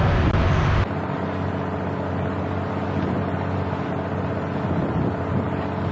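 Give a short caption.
Passenger motorboat underway: the engine runs with a steady hum over the rush of water from the wake.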